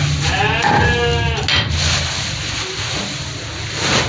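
A domestic sheep bleating once, a quavering call about a second long. Two sharp knocks fall during it, one about a second in and one as it ends.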